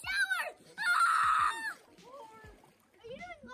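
Pool water splashing loudly for just under a second, about a second in, between high-pitched children's voices.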